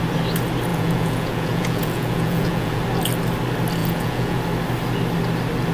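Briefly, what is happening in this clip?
A person chewing a mouthful of custard pie close to the microphone, with a few short wet mouth clicks. A steady low hum and hiss run underneath.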